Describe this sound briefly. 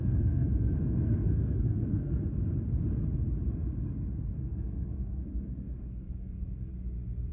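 Inside the cabin of a Boeing 737-800 rolling out on the runway after landing.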